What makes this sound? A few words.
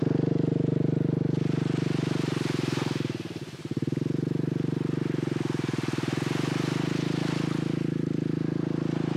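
engine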